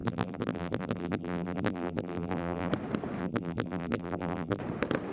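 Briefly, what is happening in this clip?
Fireworks display: a rapid, continuous run of sharp bangs and crackles from aerial shells bursting overhead.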